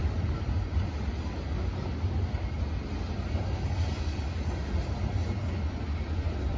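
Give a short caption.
Loaded freight train of covered hopper cars rolling across a steel girder bridge: a steady low rumble of wheels on rail, with a few louder clanks.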